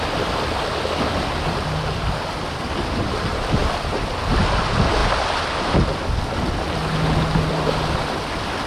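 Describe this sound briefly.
Wind buffeting the microphone of a camera high on the mast of a Prindle 19 catamaran under sail at about 13 mph, over the steady rush of water along the hulls.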